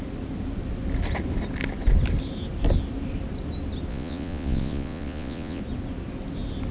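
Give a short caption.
Small songbirds chipping and twittering in short, faint calls scattered throughout, over a low rumble.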